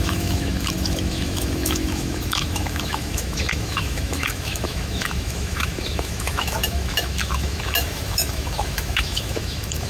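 Spoons clinking irregularly against bowls and plates during a meal, with faint chewing, over a steady low background rumble.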